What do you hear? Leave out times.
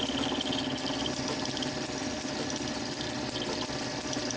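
Small lathe running with a 4 mm end mill in its chuck, milling a steam-port slot in a brass block on the vertical milling attachment: steady motor and drive hum.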